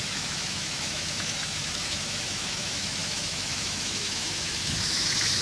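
Water from a row of fountain jets spraying up and splashing down into the basin: a steady hiss of falling water that grows louder about four and a half seconds in.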